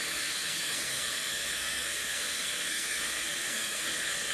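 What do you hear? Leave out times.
CNC plasma cutting torch hissing steadily as its arc cuts through steel plate.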